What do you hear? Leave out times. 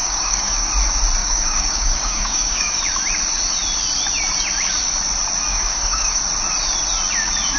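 Rainforest ambience: a steady high-pitched drone under many short, falling chirping animal calls.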